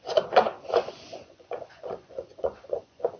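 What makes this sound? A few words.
cotton swab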